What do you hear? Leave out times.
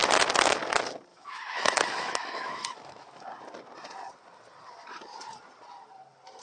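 Car drifting, heard from inside the cabin.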